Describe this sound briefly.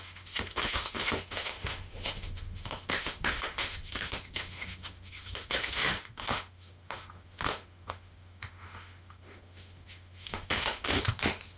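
A deck of oracle cards shuffled by hand.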